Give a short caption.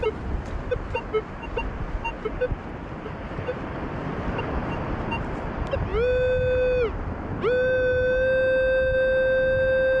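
Minelab Vanquish metal detector target tones. Short blips come early.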